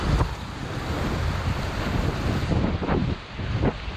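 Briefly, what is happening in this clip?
Whitewater rapids rushing and churning around an inflatable kayak, with a few sudden louder splashes, and wind buffeting the microphone.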